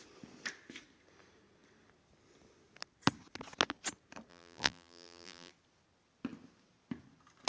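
Handling noise of a phone being moved and set on its mount close to the microphone: scattered sharp clicks and knocks with light rustling, a quick cluster of clicks around the middle and a few more knocks near the end.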